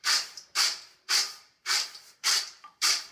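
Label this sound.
colander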